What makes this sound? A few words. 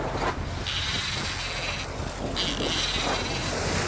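fishing reel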